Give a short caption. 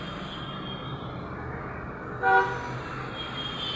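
Three short vehicle-horn toots.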